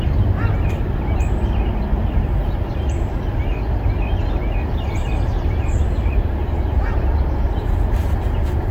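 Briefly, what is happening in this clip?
Birds chirping and calling over a steady low rumble.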